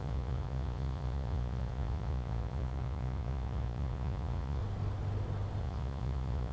Limburg Süd, ICE Bahnhof / station - Bahnsteigende / platform end, ICE3 high speed train passing
am Ende des Bahnsteigs, Atmo, Klimaanlage eines Gebäudes in der Nähe
Der Bahnhof ist viergleisig ausgebaut. Die beiden mittleren Gleise dienen als Durchfahrtsgleise und sind in fester Fahrbahn ausgeführt. Durchfahrende ICE können den Bahnhof darauf ohne Geschwindigkeitsverminderung mit bis zu 300 km/h passieren, während haltende Züge über Weichen die beiden Außenbahnsteige mit 100 km/h anfahren. Eine Brücke, die von beiden Bahnsteigen mit je einer Treppe und einem Aufzug erreicht werden kann, überspannt die Gleisanlage und ermöglicht den Zugang zu Gleis 4 (Züge Richtung Köln).
platform end, ambient, aircon of a nearby building
The station is served by regular InterCityExpress services. Due to Limburg's relatively small size, passenger traffic is rather low, although commuters to Frankfurt am Main value the fast connections. Some 2,500 people use the station daily.